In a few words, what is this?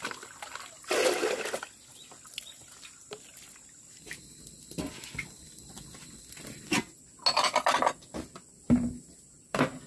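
water splashing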